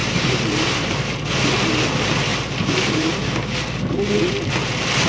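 Hurricane wind and driving rain beating on a car, heard from inside the cabin, rising and falling in gusts over a steady low hum.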